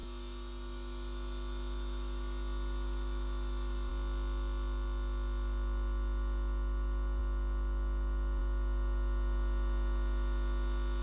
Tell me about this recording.
Electromagnetic recording during a walk below a 70 kv electric line.